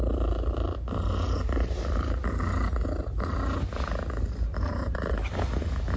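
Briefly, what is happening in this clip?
Domestic tabby cat purring loudly and steadily while being stroked on the head, chin and back.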